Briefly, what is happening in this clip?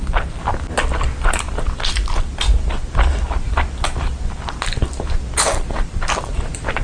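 Close-miked eating: steady chewing and biting of chicken curry and rice eaten by hand, with wet mouth sounds and many small, sharp crunches and clicks.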